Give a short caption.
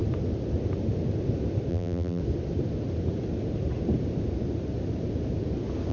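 Mount Etna's volcanic rumbling: a steady, low, thunder-like rumble.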